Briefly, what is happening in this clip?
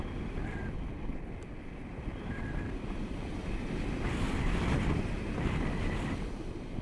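Wind rushing over the camera microphone in flight under a tandem paraglider.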